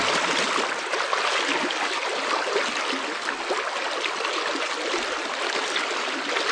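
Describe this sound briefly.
Fast river riffle water rushing steadily.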